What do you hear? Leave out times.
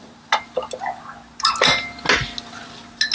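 Steel engine parts clinking and knocking as a flywheel and flex plate are handled onto a transmission adapter plate: scattered sharp clinks.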